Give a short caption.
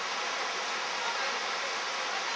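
Fast river water rushing and churning over rocks, a steady, unbroken rush.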